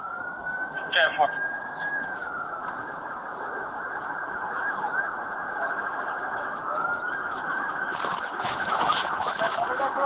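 Police siren wailing: a slow rise in pitch, a hold, a fall, then another rise. A burst of rustling noise is heard near the end.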